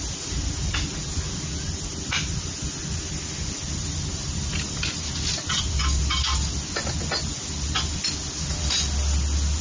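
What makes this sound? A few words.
metal clinking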